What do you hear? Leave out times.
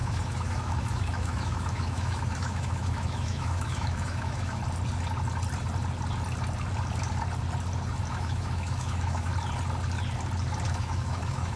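Steady trickle of running water with a low hum underneath, unchanging throughout.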